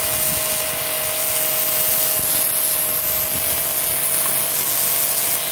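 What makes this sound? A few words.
pressure washer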